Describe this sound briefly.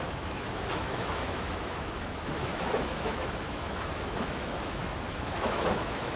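Sea waves washing and splashing under a steady rush of wind and water noise.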